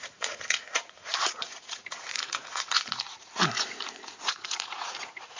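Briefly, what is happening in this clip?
Hands opening a plastic blind-pack toy container: crinkling plastic wrapping with irregular clicks and crackles of hard plastic.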